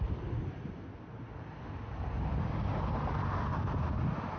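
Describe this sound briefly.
Wind buffeting the microphone over the broad, distant roar of a Boeing 787-8 Dreamliner's jet engines passing overhead; the sound rises and falls several times.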